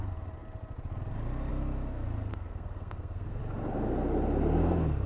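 KTM 390 Adventure's single-cylinder engine running at low speed on loose dirt, its revs rising and falling twice, with a louder, rougher stretch about four seconds in.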